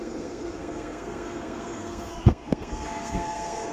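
Steady fan-like room hum with a faint steady whine. About two and a half seconds in, two sharp knocks come a fraction of a second apart, from the charge controller or a tool being handled on the table.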